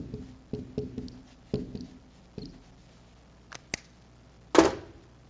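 Dry-erase marker squeaking on a whiteboard in a quick run of short strokes as letters are written, dying away after about three seconds. One louder short noise comes near the end.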